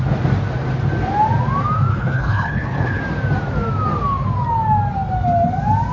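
Fire engine siren wailing slowly: it rises about a second in, falls over the next few seconds, and starts rising again near the end, over a steady low rumble.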